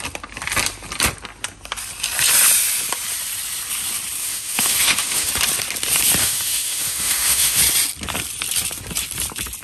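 Plastic zipper bag crinkling as coloured sugar is handled and tipped out of it, with a steady hiss of sugar grains and many small crackles.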